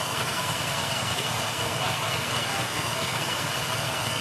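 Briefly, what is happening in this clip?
A vehicle engine idling steadily, a low even rumble, with a thin steady high whine over it.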